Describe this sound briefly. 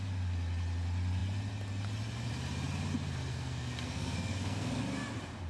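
Off-road SUV's engine running at high revs under load.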